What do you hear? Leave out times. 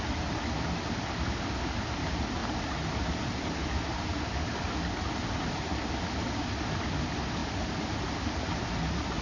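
Small waterfall pouring over rock ledges into a shallow pool: a steady, unbroken rush of falling water.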